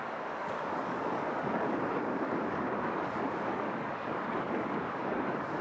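Airbus A380 on final approach with gear down, its four jet engines giving a steady rushing noise that grows louder about half a second in as the aircraft nears.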